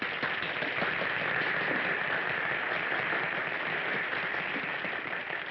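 An audience applauding on a 1930s film soundtrack: dense, steady clapping that eases off slightly near the end.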